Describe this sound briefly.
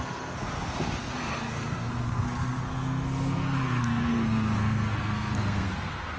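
A vehicle engine passing at low speed: a steady hum that grows louder.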